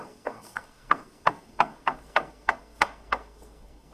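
Fiberglass hull of a 1998 31-foot Ocean Master being sounded with a surveyor's hammer: a steady run of sharp knocks, about three a second, each with a short hollow ring, getting fainter near the end. The surveyor judges the hull solid, with no blisters or voids found.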